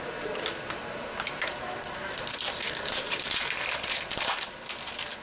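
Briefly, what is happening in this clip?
A foil trading-card pack wrapper being torn open and crinkled by hand. A few light clicks come first.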